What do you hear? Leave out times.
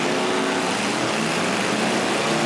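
Several demolition derby truck engines running and revving at once, their pitches rising and falling over one another without a break.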